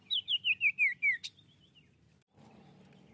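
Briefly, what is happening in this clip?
Common iora (cipoh) singing.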